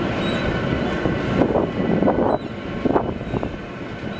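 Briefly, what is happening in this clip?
Lifting machinery of a steel bascule railway bridge running as the leaf moves: a steady mechanical rumble and hum.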